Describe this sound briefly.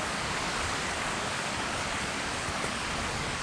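Mountain creek rushing over rocks: a steady wash of water noise.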